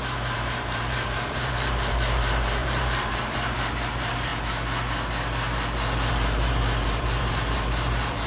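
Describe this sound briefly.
Outdoor heat pump unit running.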